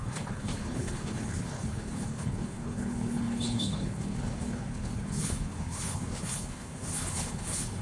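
Steady low rumble of road traffic, with a metal spoon scraping and clinking against the bowl over the last few seconds.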